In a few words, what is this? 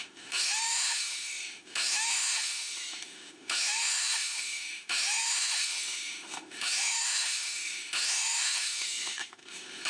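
miter saw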